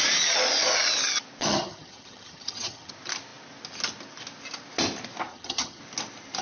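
Hand-held electric drill boring through a thin mild-steel plate, its motor pitch wavering, stopping about a second in. Then a knock and light clinks of steel armour plates being handled, and near the end a quick run of hammer blows on sheet steel over a steel stake, about three a second, each with a ringing tone.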